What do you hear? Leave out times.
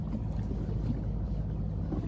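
Small boat engine idling steadily, with scattered light clicks and rustles from tree branches being pulled.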